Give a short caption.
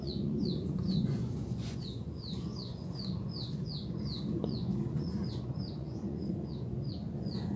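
A bird chirping steadily.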